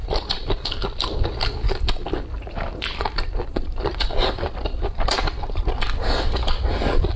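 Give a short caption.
Close-miked chewing of a mouthful of cooked eggplant and peppers: a dense, irregular run of small wet clicks and crackles.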